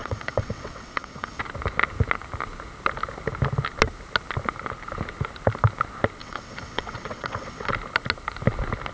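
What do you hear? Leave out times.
Footsteps and handling noise from walking with a handheld camera on a wet, muddy forest trail: irregular clicks, knocks and rustles over a faint steady hiss.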